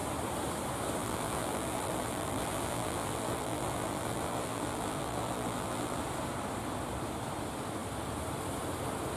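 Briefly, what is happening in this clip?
Steady rush of surf and wind at the sea's edge, with the engines of fishing boats running beneath it as they come in through the channel mouth.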